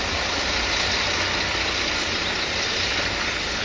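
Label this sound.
truck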